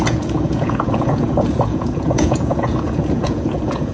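Pot of sinigang broth with vegetables bubbling at the boil while a metal ladle stirs it, with a few light clinks of the ladle against the stainless steel pot, the sharpest about two seconds in.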